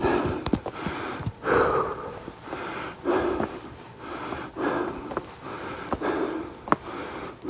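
A person breathing hard while climbing stone steps, puffing in and out about once a second, with a few light clicks among the breaths.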